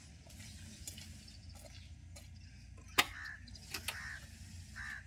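Footsteps on gravel with scattered clicks and taps over a low steady hum, the sharpest click about three seconds in as the excavator's cab door handle is worked.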